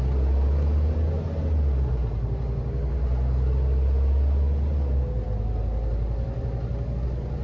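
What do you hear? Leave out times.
Scania CN230UD double-decker bus's nine-litre five-cylinder diesel and ZF Ecomat six-speed automatic gearbox under full-throttle kickdown, heard from inside the bus: a loud low drone with gearbox whine rising in pitch as the bus gathers speed.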